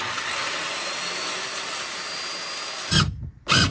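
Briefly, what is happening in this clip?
A cordless drill drilling through a steel L bracket into wood in short stop-start bursts.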